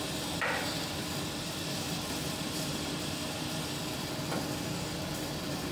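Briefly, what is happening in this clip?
Horizontal metal-cutting band saw switching on and running steadily with a low hum, its blade on a round steel bar clamped in the vise.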